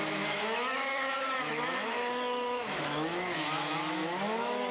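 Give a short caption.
Several 1/5-scale MCD X4 RC rally cars with small two-stroke petrol engines running at once, each revving up and down as they accelerate and lift through the course, their overlapping pitches rising and falling throughout.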